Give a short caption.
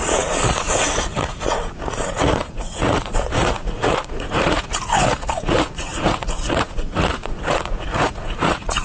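Close-up biting and chewing of hard frozen, blue-coloured ice.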